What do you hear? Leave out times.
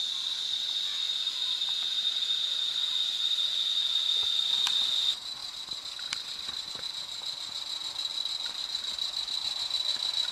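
Gauge 1 live-steam model tank locomotive running on garden track with goods wagons, with a few faint clicks from the wheels and rails. A steady high-pitched insect trill sounds over it, the loudest thing heard.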